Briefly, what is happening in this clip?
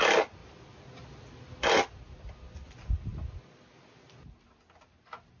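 Cordless drill driving screws into wood: a quick cluster of short trigger bursts, another single burst.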